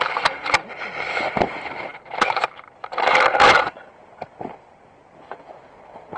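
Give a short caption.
Foliage and branches rustling and scraping against a worn camera, with footsteps crunching through dry leaves and twigs, as a person clambers up a wooded slope. The sound comes in several loud, irregular rushes with snaps in between.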